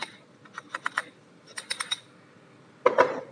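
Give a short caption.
Three quick runs of small, sharp metallic clicks as a chrome handlebar bar-end weight is handled and turned on its threaded bolt.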